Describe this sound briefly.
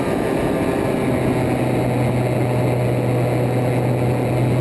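Propeller aircraft engine running steadily in flight, a loud constant hum with wind rushing over the wing-mounted camera.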